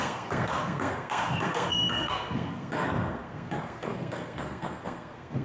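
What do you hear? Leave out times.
Table tennis rally: the celluloid-type ball clicks quickly off rackets and table in a steady, fast rhythm.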